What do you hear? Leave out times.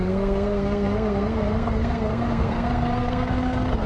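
GM Ecotec four-cylinder engine of a dirt-track midget race car heard from the cockpit at racing speed, its pitch climbing on the straights and falling into the turns over several laps.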